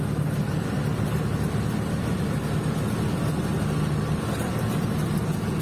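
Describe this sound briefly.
Truck engine running steadily as the truck drives along at a constant pace, heard from inside the cab with road noise underneath.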